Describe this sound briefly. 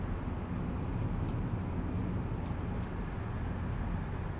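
Cabin running noise of a JR East E7 series Shinkansen at speed: a steady low rumble from the wheels and the running gear.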